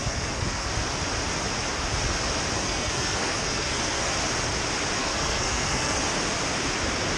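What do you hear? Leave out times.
Steady rushing wind noise on the microphone of a camera riding on a bicycle coasting down a wet road.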